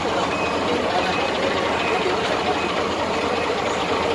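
Wheel loader's reversing alarm sounding regular short high beeps, a little faster than one a second, over its diesel engine running and the murmur of a crowd.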